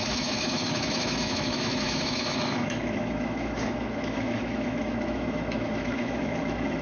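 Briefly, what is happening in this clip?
Wood lathe running, with a bowl gouge cutting the spinning glued-up wood blank in a steady scraping hiss over the motor hum.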